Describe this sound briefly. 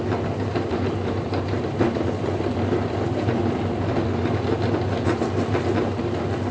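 Electric meat grinder running steadily with a constant motor hum while kale leaves are pushed through and minced, with scattered small clicks and crunches from the leaves and stems in the auger.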